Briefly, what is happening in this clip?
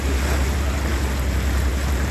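A boat's motor running steadily, a constant low drone under the rush of water and wind on the microphone.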